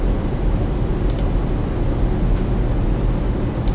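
Computer mouse clicking: two quick pairs of clicks, about a second in and again near the end, over a faint steady low hum.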